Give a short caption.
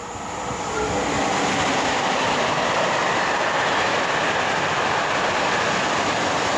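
A Class 66 diesel locomotive hauling a container freight train at speed.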